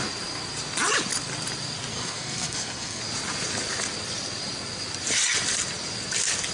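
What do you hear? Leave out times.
Bamboo poles knocking as a bamboo ladder is handled and set against a raised bamboo platform.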